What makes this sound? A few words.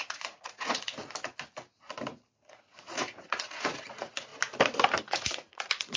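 plastic bag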